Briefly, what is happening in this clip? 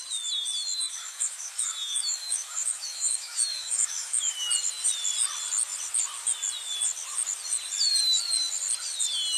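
Outdoor nature ambience: a steady, high insect trill, with short falling chirps repeating in quick clusters throughout.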